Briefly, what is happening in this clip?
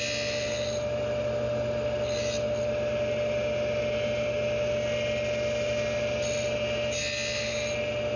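Tool post grinder running with a steady motor whine and hum while its small wheel sharpens the teeth of a horizontal milling cutter.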